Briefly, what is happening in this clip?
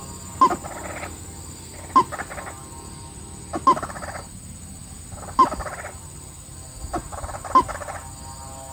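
White-breasted waterhen calling.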